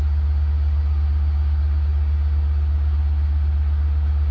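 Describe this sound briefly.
Long Island Rail Road diesel locomotive idling with a steady, loud, low rumble.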